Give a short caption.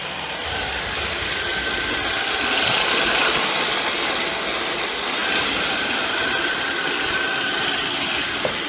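Samsung SR8730 robot vacuum cleaner running.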